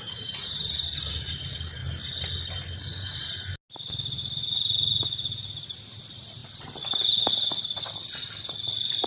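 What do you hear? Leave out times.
A night chorus of crickets and other insects, chirring steadily in several high layers with a fast, even pulsing call above them.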